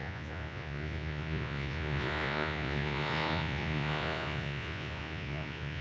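Outdoor background with a steady low rumble and a motor vehicle passing, swelling and fading away around the middle, over faint voices of people nearby.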